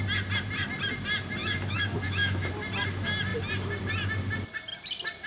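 A dense chorus of birds chirping rapidly over a low steady hum; the hum cuts out about four and a half seconds in, and a harsh screech follows, in keeping with rainbow lorikeets.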